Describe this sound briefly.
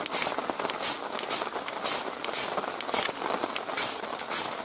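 Ferro rod held against a feather stick and scraped with a knife, a string of short, sharp rasps as it throws sparks into the damp shavings to light them.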